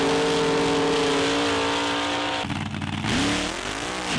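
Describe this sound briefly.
Mud drag trucks and buggies running hard down a mud pit, their engines revving up and rising in pitch under full throttle. The sound jumps abruptly between separate runs several times.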